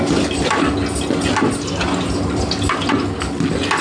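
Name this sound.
ladle stirring pot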